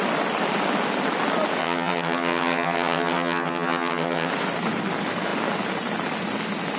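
Heavy rain pouring onto a flooded street, a steady, even hiss of drops falling on standing water.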